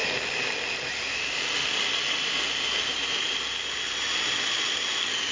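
Mitochiba CH100 electric food chopper running continuously, its blades grinding shallots, garlic, ginger, galangal and candlenuts with a little water into a spice paste. The motor gives a steady whine that rises a little about one and a half seconds in, and near the end it begins to fall in pitch.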